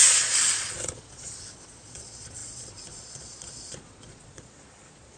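Air hissing out of a small pneumatic garden-cart tyre through its open valve stem, its valve core out. The hiss is loud for about a second and a half, then fainter, and stops about four seconds in as the core is screwed back in. Faint small ticks from the valve-core tool.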